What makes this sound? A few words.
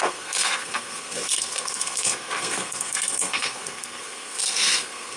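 wire connectors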